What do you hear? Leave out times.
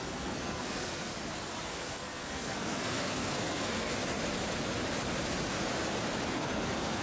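Strong wind over a rough sea: a loud, steady rushing noise of wind and surf that swells and eases in a few long gusts.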